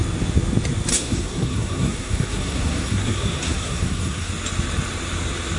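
Wind buffeting the microphone of a camera riding on a moving bicycle, over a low rumble of tyres on a concrete road, with a few faint clicks.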